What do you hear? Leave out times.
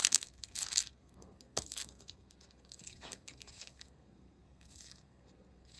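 Crinkly plastic candy wrappers rustling and tearing as lollipops are unwrapped by hand. The crackling comes in bursts with quieter pauses between, and a few sharp ticks.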